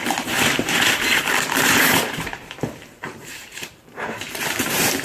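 Wrapping paper crinkling and tearing as it is pulled off a cardboard box by hand, in uneven bursts, loudest about one and a half seconds in.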